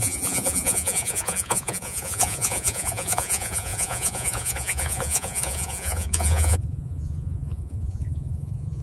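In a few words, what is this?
cooking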